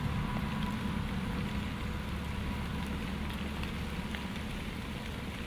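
Thunderstorm: steady rain with a low rolling rumble of thunder that slowly dies down.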